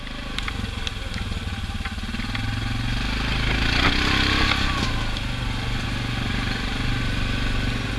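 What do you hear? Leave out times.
Off-road vehicle engine running on a muddy trail, rising and easing with the throttle.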